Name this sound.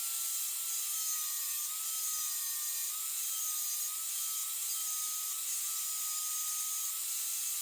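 angle grinder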